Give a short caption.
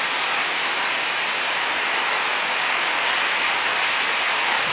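A 4-inch gold volcano fountain firework burning.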